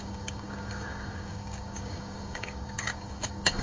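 A few small, sharp clicks and taps from the metal base, glass shards and pliers of a dismantled LED lamp being handled. There is one click about half a second in, then a short cluster near the end, the last the loudest, over a low steady background.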